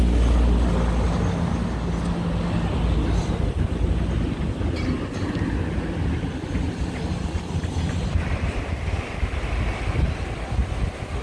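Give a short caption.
Street traffic along a road.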